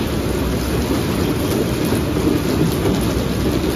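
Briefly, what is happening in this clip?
Steady rain falling on a wet street and pavement, an even hiss of raindrops.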